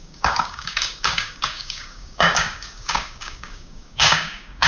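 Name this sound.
footsteps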